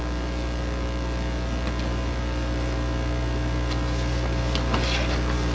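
Steady electrical mains hum in the recording: a low buzz made of several steady tones stacked one above another. A few faint soft rustles come through about four to five seconds in.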